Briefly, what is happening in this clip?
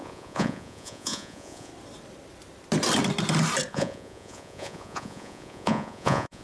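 Handling sounds at a small electric rice cooker.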